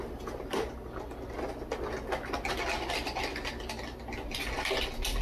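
Plastic tackle box being handled and opened: a sharp click about a second in, light ticks and taps of the lid and small parts inside, and a cluster of clicks near the end. A low rumble comes in near the end.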